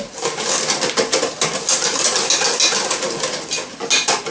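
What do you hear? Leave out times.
Wire whisk beating flour, egg and milk batter in a stainless steel bowl: fast, rattling strokes of the wires against the metal.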